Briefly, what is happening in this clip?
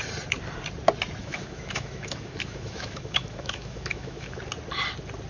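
People eating grilled fish by hand: rapid smacking and chewing clicks throughout, with a few short 'mmm' hums of enjoyment.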